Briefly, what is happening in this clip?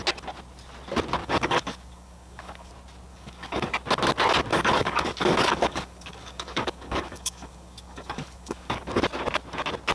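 Thin sheet-aluminium fuselage side being handled and worked into place on its frame.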